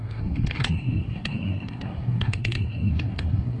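A cordless drill's keyless chuck being fitted and hand-tightened on the metal shaft of a paint roller spinner. It gives an irregular series of sharp clicks and light metallic rattles.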